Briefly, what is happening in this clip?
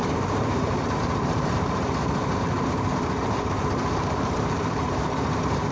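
Steady rattle and rumble of a trisikad (pedal-driven sidecar pedicab) in motion, heard from the passenger seat: the frame shaking and the tyres running on a concrete road, with a faint steady whine.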